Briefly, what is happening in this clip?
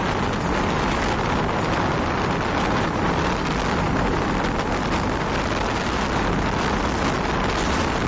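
Steady rush of a Mumbai suburban local train running at speed, heard from its open doorway, with wind buffeting the microphone.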